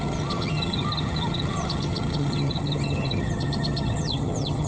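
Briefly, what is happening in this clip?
Male Siberian rubythroat singing: repeated high phrases of quick, varied warbling and trills with short pauses between them, over low steady background noise.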